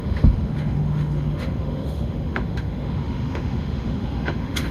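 Small hand work at an air conditioner's outdoor unit: scattered light ticks and taps at uneven intervals, with one dull thump about half a second in, over a low steady hum.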